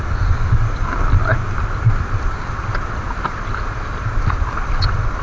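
Outdoor ambience: a steady low rumble on the microphone with a hiss, and scattered light clicks and taps.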